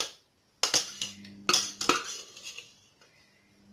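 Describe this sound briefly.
Sharp clinks, knocks and scrapes of a utensil against a container and glass as crushed ice is scooped onto a glass of lemonade: a few single knocks.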